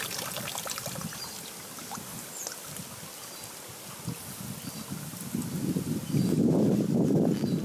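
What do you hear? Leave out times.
Water trickling steadily from the return pipe into a fish tank, circulated by a vertical windmill.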